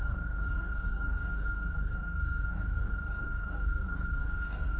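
A steady high-pitched tone with a low hum underneath, and a few faint clicks.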